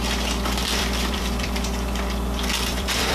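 Dried broccoli pieces clicking and rustling as they are picked off a dehydrator tray and dropped into a plastic bag, light scattered ticks that pick up about two and a half seconds in, over a steady low hum.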